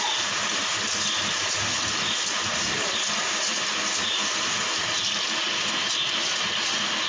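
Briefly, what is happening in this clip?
Steady loud rushing of a pot of water boiling on the stove as soaked rice is tipped in from a plate, with faint light ticks now and then.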